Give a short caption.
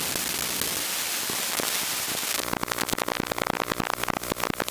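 Crackling static hiss from an analog FPV video receiver, with a buzzing tone coming and going in stretches as the signal weakens and breaks up.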